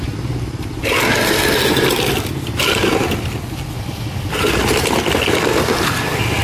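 Small electric gear motors of a homemade RC car whirring as it is driven over rough stone, running in three spurts with short pauses between.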